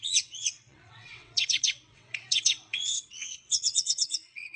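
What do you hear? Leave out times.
Tledekan gunung (mountain tledekan) songbird singing non-stop: rapid, varied whistled phrases full of quick rising and falling slurs, broken by only short gaps.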